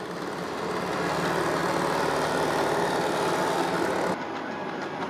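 Shark AV2501S robot vacuum running on carpet, a steady mechanical hum of its motor and spinning brushes, dropping a little quieter about four seconds in.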